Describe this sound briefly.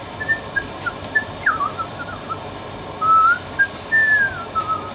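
A man whistling a tune, single notes wandering up and down, over the steady hiss of a blowtorch flame heating a copper pipe joint for soldering.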